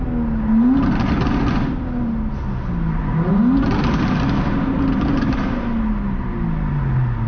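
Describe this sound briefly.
Turbocharged 1JZ-GTE VVT-i straight-six of a Toyota JZX100, heard from inside the car.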